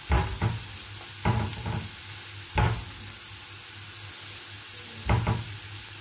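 Chopped onions and dried red chillies sizzling in ghee in a frying pan for a tadka, with a steady hiss. A silicone spatula scrapes and knocks against the pan in a few short strokes, the loudest about three seconds in.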